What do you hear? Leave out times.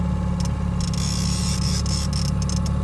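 Boat's outboard motor running steadily at trolling speed.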